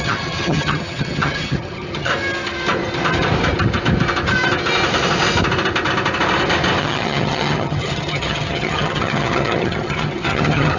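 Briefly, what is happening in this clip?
Freight cars rolling past close by: steady rumble and clatter of steel wheels on the rails.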